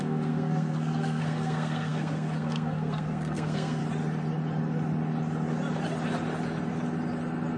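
Steady drone of a classic Mini's engine running at an even road speed, heard from inside the cabin. A few light ticks of the paper stamp booklet being handled in the first half.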